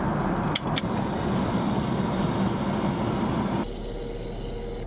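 Steady airliner cabin noise in flight, with two sharp clicks about a second in. Near the four-second mark the noise cuts to a quieter, duller rumble with a faint steady hum for about a second.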